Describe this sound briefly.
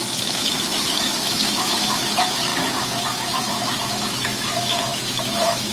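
Hot oil sizzling and crackling steadily as food fries.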